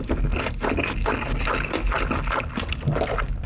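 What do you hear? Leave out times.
Close-miked chewing of a mouthful of food.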